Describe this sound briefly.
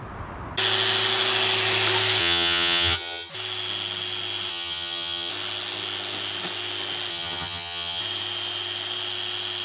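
Power sanders working rusty pressed steel.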